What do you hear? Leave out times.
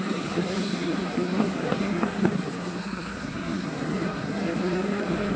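Go-kart engine running hard on track, its pitch rising and falling as it accelerates and slows through the corners.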